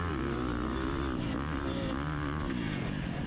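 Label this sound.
engine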